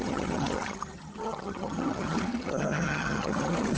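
Indistinct voices of people talking, with a louder burst of voice a little under three seconds in.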